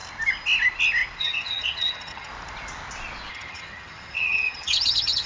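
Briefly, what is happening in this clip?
Small songbirds chirping.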